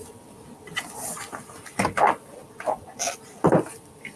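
A string of short plastic clicks and knocks as clear stamping supplies (a clear photopolymer stamp and its acrylic block) are handled and put away into a plastic stamp case on the craft desk, with one louder knock near the end.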